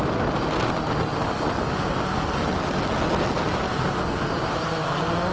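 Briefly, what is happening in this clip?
XK Detect X380 quadcopter's motors and propellers humming steadily in flight, heard close up through the drone's onboard camera microphone. The pitch wavers up and down as the throttle changes.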